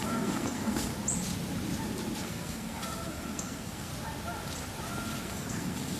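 A small bird gives sharp, high chip calls about once a second. Under them is faint rustling and crunching of dry leaf litter as white-tailed does step through it.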